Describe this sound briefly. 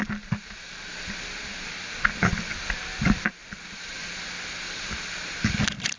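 Steady rush of water pouring over an indoor standing-wave surf ride.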